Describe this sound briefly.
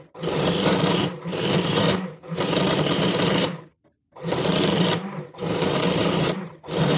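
Electric coconut scraper's motor running with a steady hum as its spinning serrated head grates the flesh out of a half coconut shell.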